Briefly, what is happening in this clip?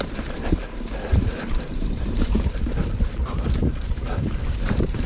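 Wind buffeting the microphone over a mountain bike rolling fast down a leaf-covered dirt trail, with tyre noise and scattered knocks and rattles from the bike.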